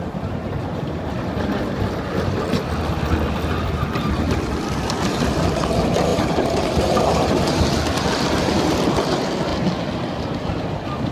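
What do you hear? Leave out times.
G-scale model train running along its track, a steady rolling rumble with scattered clicks from the wheels.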